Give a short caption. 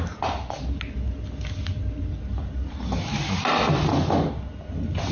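Heeled boots clicking on a wooden floor as someone walks, in short irregular steps.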